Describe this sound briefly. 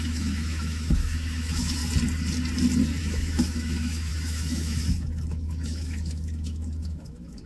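Water running from a kitchen tap into a stainless steel sink while a woven basket is scrubbed with a sponge and rinsed under the stream, over a steady low hum.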